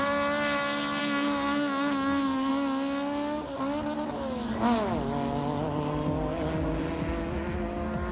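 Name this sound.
car engine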